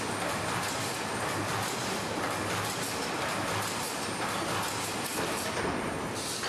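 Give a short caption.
PLT Spacer K4K1 B wire spacer welding machine running: a continuous dense mechanical clatter and rattle over steady noise.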